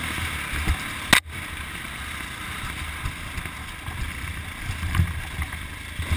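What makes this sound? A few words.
dirt bike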